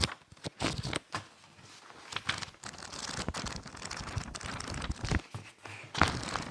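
Pages of a thick hardcover book being flipped and riffled by hand: a loud rustling flip at the start, a rapid fluttering run of pages through the middle, and another loud flip near the end.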